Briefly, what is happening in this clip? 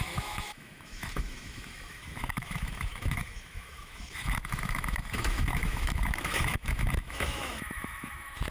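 Stunt scooter rolling over wooden skatepark ramps, heard close up from a camera on the rider, with a rolling rumble and repeated knocks and clatter from the wheels and deck on the wood.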